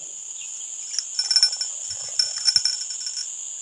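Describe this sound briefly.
Steady high-pitched drone of insects, cicadas or crickets, with a few faint clicks and short chirps.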